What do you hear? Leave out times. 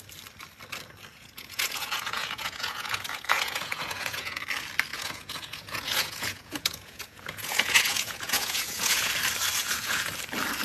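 Aluminium foil crinkling and tearing as gloved hands peel and pull at it.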